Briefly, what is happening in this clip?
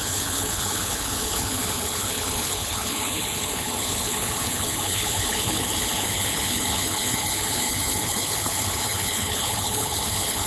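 ProtoTRAK CNC lathe spindle running steadily under a constant hiss from a spray-mist coolant nozzle while the threading tool takes light spring passes along a 4140 steel ACME thread.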